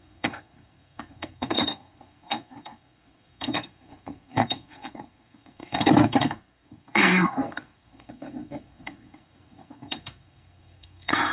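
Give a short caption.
Littlest Pet Shop plastic toy figures and a plastic compartment storage case being handled.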